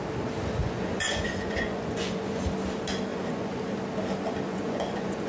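Metal kitchen tongs clinking against a metal pan while lifting and twirling cooked pasta: several sharp clinks, the loudest about a second in with a brief ring. A steady hum runs underneath.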